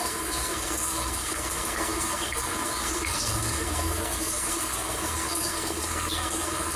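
Aquarium water running and trickling steadily, with a low hum under it and scattered small bubble-like ticks.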